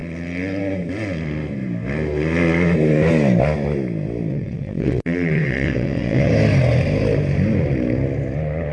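Enduro race motorcycle engine revving hard as it passes close on a dirt track, its pitch climbing and dropping again and again. The sound cuts out for an instant about halfway through.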